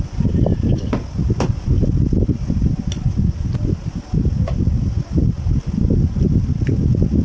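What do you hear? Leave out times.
A low, uneven rumble, with a few light clicks of a metal spoon against a bowl as food is eaten from it.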